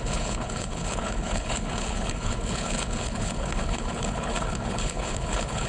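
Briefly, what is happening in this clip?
Shielded metal arc (stick) welding on a steel pipe joint: the electrode arc crackles and sizzles steadily.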